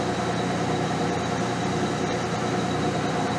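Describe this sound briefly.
Metal lathe running steadily, its spindle drive giving a constant whine and hum as a tool bit turns a small metal part held in a 5C collet.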